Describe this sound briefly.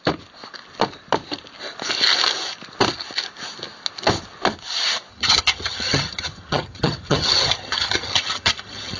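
Plastic door trim panel being pressed and knocked into place by hand.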